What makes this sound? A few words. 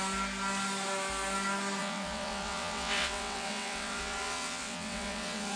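orbital sander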